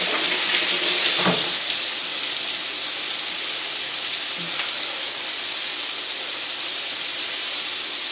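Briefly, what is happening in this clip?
A kitchen tap runs while hands are washed, over the steady sizzle of chicken frying in Crisco shortening in a cast iron skillet.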